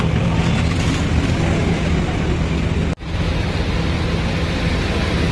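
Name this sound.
street ambience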